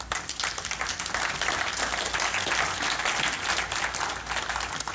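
Congregation applauding: a dense patter of many hands clapping that starts at once and thins out toward the end.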